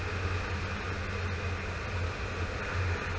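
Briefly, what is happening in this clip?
Yamaha FZ6R's inline-four engine running at a steady cruise, heard from on the motorcycle with wind and road noise.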